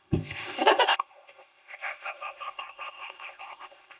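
A baby laughing hard: a run of quick, pitched bursts of belly laughter, several a second. Before it, about half a second in, comes a loud burst of sound lasting under a second that cuts off abruptly.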